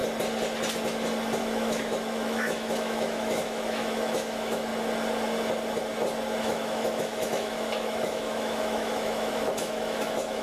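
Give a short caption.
Hot-air popcorn popper running: its blower hums steadily while kernels pop in scattered sharp cracks throughout.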